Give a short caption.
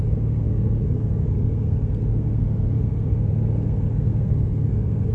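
Peterbilt 379 with a straight-piped Detroit Series 60 inline-six diesel, running steadily at highway cruise with tyre and road noise, heard from inside the cab. It is an unbroken low drone that holds the same pitch and level throughout.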